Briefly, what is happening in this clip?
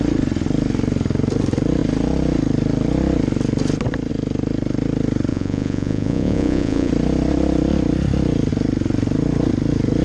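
Dirt bike engine running close to the microphone, the throttle opening and easing off as the bike is ridden over a rough trail. Its sound drops briefly a few times.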